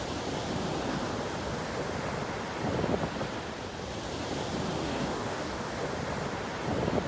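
Small waves breaking and washing up a sandy beach, with wind buffeting the microphone; the surf swells a little about two and a half seconds in and again near the end.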